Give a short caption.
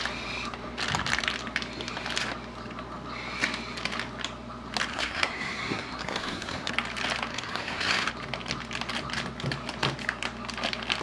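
Thick plastic fish-transport bag crinkling and crackling continuously as hands twist and grip its neck.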